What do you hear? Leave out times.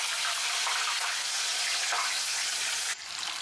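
Wet raw banana slices hitting hot oil in a wok and deep-frying with a loud, dense sizzle, sharpened by water left on the undried slices.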